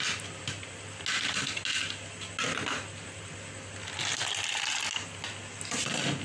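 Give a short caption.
Ice cubes dropped in several batches into a blender jar of milk, clattering against the jar and splashing in.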